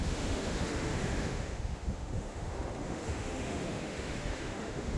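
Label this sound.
waves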